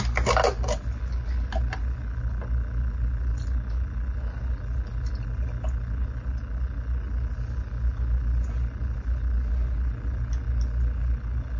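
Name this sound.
electric toothbrush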